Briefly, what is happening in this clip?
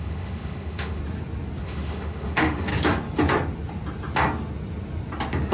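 Front panel of a Miele T9820 dryer knocking and scraping against the cabinet as it is worked into place by hand.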